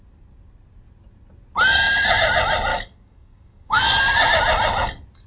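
A recorded horse whinny played twice through the speaker of a wooden farm-animal sound puzzle. Each whinny lasts just over a second, and the second is an identical repeat of the first.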